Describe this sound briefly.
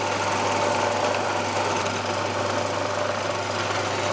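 Milling machine spindle running steadily while a drill bores a cross hole through a small machined nut clamped horizontally in a collet block.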